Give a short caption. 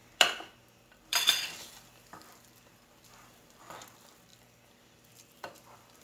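Metal spoon stirring thick cookie dough in a glass bowl: scattered clinks and scrapes of the spoon against the glass.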